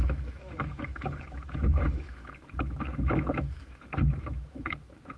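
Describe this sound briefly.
Choppy sea water slapping and knocking against a plastic fishing kayak's hull.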